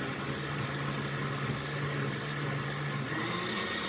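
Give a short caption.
Countertop blender running, churning peeled mango pulp into juice. The motor starts abruptly and hums steadily.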